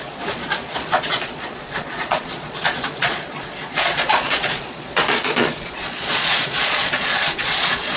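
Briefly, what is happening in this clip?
A steel mason's trowel scraping and tapping as mortar is scooped from a bucket and pressed into the joints of a stone wall. It comes as a string of short scrapes and clinks.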